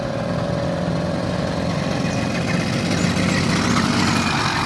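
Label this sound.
motorized bicycle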